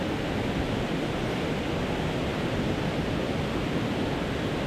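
Steady rush of river water pouring over a weir and churning into white foam: an even, continuous roar with no breaks.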